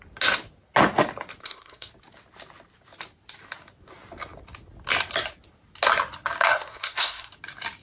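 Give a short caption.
Scattered clicks and knocks of small plastic toy pieces being handled.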